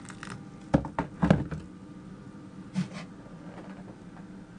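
Water being poured from a kettle into a ceramic mug trails off. Then come a few sharp knocks and clunks, a cluster about a second in and one more near three seconds, as the kettle and mug are handled on a wooden counter.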